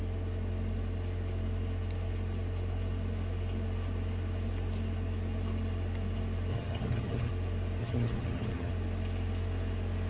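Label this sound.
boat engine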